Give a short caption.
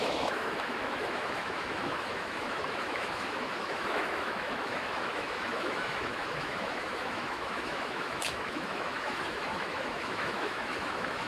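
River water running over rocks in shallow rapids.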